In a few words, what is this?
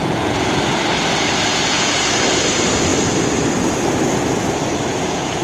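ocean waves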